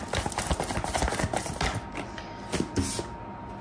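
Tarot cards being handled over a marble tabletop: a quick run of small card clicks for about two seconds with one sharper snap near the middle, then a few soft taps as a card is drawn and set down.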